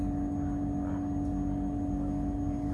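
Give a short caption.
A steady low mechanical hum.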